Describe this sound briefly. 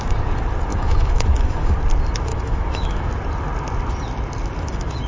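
Steady low outdoor rumble, with a few sharp clicks of bullfinches pecking and hopping on a wooden bird feeder and faint short bird chirps now and then.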